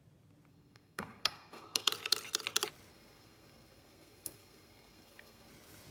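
A quick run of sharp clinks from metal kitchen utensils, lasting under two seconds. Then the steady hiss of water boiling under a stainless steel steamer basket, with one light click of the tongs about four and a half seconds in.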